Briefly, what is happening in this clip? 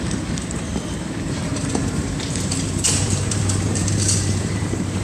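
Airliner cabin noise from the engines: a low rumble with a steady hum.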